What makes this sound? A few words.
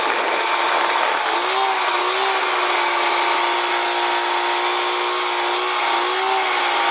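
snowmobile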